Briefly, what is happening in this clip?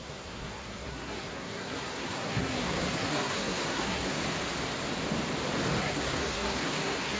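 Sea surf breaking and washing over the rocks below a sea cave.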